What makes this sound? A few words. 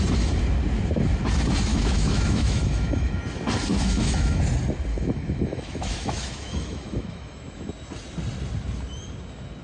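freight train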